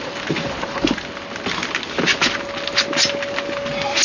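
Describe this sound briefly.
Footsteps on wet block paving: irregular short scuffs and knocks.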